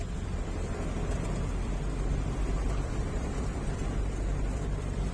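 Heavy rain falling on the roof and windows of a moving car, heard from inside the cabin, over a steady low rumble of engine and road.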